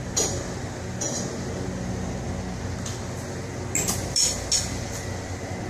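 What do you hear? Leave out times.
A metal eating utensil clinking and scraping against a bowl while a child eats: a handful of short, sharp clinks.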